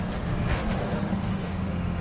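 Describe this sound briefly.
Loaded metal shopping cart being pushed, its wheels and wire basket rattling steadily, with scattered clanks.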